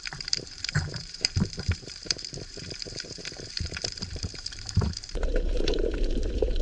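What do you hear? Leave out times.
Underwater water noise: sloshing and gurgling against an action camera's waterproof housing, with many sharp crackling clicks throughout.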